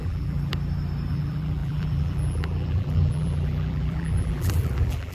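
Steady low engine hum of a parked sheriff's SUV idling close by, which drops away about four and a half seconds in.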